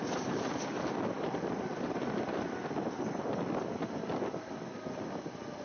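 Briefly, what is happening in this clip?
Electric tram running along its track, heard from on board.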